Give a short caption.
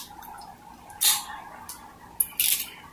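Crab-leg shells being cracked and snapped apart by hand.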